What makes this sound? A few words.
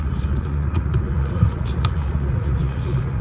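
seat switch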